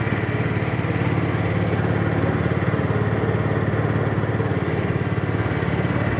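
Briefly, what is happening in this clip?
Engine of a wooden river boat running steadily while under way, a loud, even mechanical drone with no change in speed.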